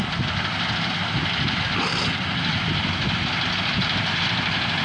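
Hira 985 combine harvester running as it cuts a crop, a steady machine noise with irregular low rumbling bumps and a brief hiss about one and a half seconds in.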